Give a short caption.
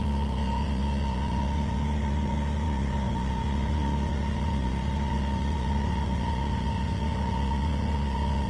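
Small boat motor driving an inflatable boat, running steadily with a whine.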